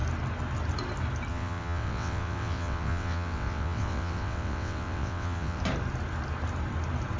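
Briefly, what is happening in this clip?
Thin curry gravy simmering in a nonstick frying pan with pieces of catla fish in it: a steady bubbling over a low hum, with a few faint clicks.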